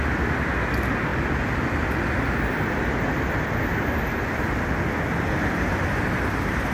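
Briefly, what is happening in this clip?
Steady city road-traffic noise: a continuous rumble of cars on the street.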